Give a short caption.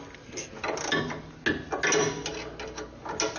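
Two wrenches snugging up the nylon lock nuts on a sway bar end link bolt.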